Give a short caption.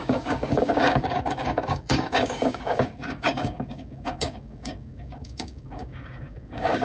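Metal airsoft gas-blowback bolt parts being handled and fitted by hand, knocking and scraping on a wooden desk while they are re-seated to sit clocked correctly: irregular clicks, taps and rubbing.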